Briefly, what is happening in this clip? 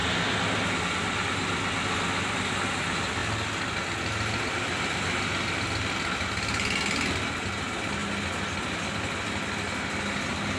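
TAFE 45 DI tractor's diesel engine running steadily while the hitched hydraulic trailer tips its load of soil.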